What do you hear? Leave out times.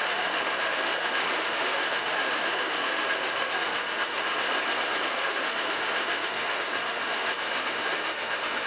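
Metal lathe running while a carbide insert tool takes a facing cut across a spinning cast iron (Durabar) pulley blank: a steady hiss of cutting with a high whine.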